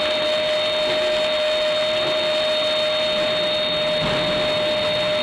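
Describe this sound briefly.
Induction hardening machine quenching an auto shaft: quench water sprays from the ring onto the hot workpiece with a loud, steady hiss over a constant whine.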